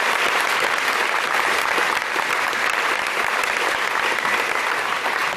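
A large crowd applauding: dense clapping from many hands that eases slightly toward the end.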